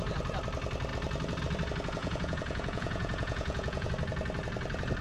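Fishing boat's engine running steadily with a fast, even pulse.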